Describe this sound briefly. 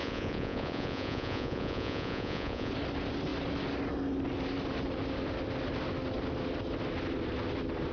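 Sport motorcycle engine running at road speed with wind noise on the microphone. The engine note falls slowly as the bike decelerates.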